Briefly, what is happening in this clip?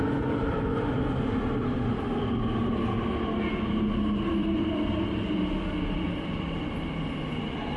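Elizabeth line Class 345 electric train arriving into an underground platform.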